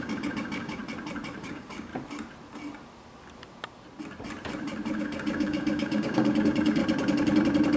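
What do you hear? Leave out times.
1892 Willcox & Gibbs chainstitch treadle sewing machine running, its needle stitching through layered cloth with a fast, even clatter.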